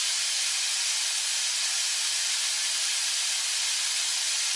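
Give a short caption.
Compressed air hissing steadily out of an open air blow gun on a 140-litre compressor tank, starting abruptly a moment in.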